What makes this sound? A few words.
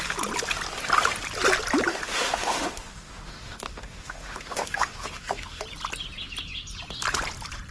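fish splashing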